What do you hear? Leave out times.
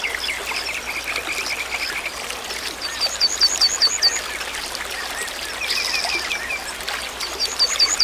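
Flowing stream water rushing steadily over rocks.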